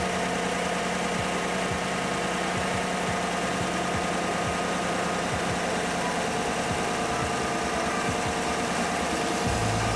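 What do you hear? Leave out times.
GMC Denali truck's V8 engine idling steadily, heard from the open engine bay, running so the transmission fluid circulates through the cooler built into the newly fitted AC condenser while its line fittings are checked for leaks.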